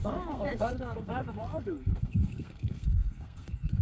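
An animal call: a pitched cry that swoops up and down about six times over the first two seconds, then breaks off into low, irregular thuds.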